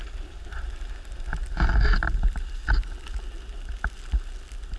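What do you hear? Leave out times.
Snowboard sliding over snow, with wind buffeting a GoPro Hero3's microphone as a steady low rumble.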